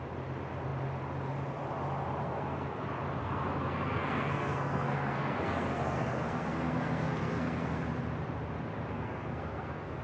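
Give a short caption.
Four-engine turboprop military transport of the C-130 Hercules type landing.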